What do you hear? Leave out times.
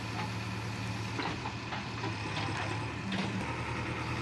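JCB 3DX backhoe loader's diesel engine running steadily as the backhoe digs soil, with a few sharp clanks from the bucket and arm.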